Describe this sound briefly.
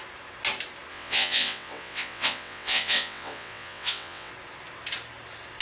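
Click-type torque wrench clicking off on big-block Chevy cylinder head bolts set to the final 80 lb: each click signals that a bolt is already at torque. About a dozen sharp metallic clicks come at uneven intervals, many in quick pairs, mixed with the clink of the socket going onto the bolts.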